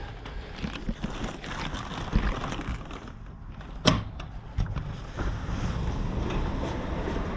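Handling noise and plastic rustling, then a sharp click about three and a half seconds in as an aluminium balcony sliding door is unlatched and slid open. From about halfway, steady road-traffic noise from outside comes in.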